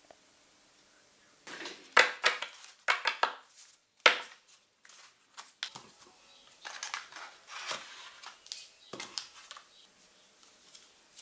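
Clusters of short scrapes and clicks with quiet gaps between them: hand tools worked on a rubber printing block.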